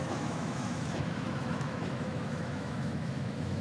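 Steady sizzling and bubbling of fish deep-frying in a large wok of mustard oil, over a continuous low rumble.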